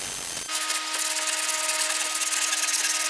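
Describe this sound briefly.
Hand saws cutting through a wooden log with steady back-and-forth strokes.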